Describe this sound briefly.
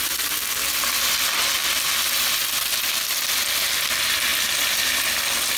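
Diced potatoes sizzling in a hot cast-iron Dutch oven as chicken broth is poured in from a carton, a steady hiss with no pauses.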